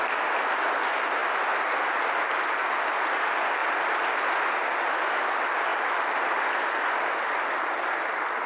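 Audience applauding in a church after a choir piece: steady clapping that dies away at the very end.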